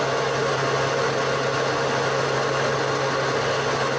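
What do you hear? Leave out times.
Metal lathe running steadily, its motor and gearing giving a constant hum with several steady tones.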